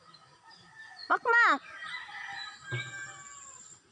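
A rooster crowing faintly in the background, with a loud, short, falling cry about one and a half seconds in.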